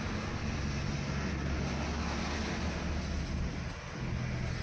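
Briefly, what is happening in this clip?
An engine or motor running steadily, with a low hum.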